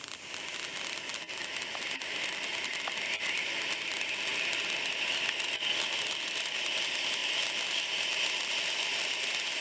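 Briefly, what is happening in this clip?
Royal Fireworks Hurricane cone fountain firework burning, its jet of sparks giving a steady hiss.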